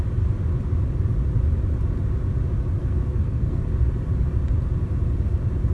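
VW Jetta Mk6 engine idling, heard from inside the cabin as a steady low rumble.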